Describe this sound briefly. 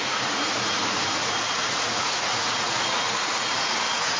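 Model railway trains running on the layout: a steady rolling whirr of wheels on the rails and small electric motors, with a thin high whine.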